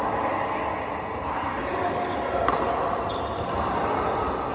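Badminton rally in a large hall: a racket striking the shuttlecock with a sharp crack about halfway through, plus a few fainter hits. Behind it runs a steady, echoing din of voices.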